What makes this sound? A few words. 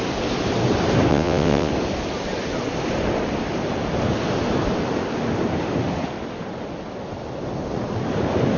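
wind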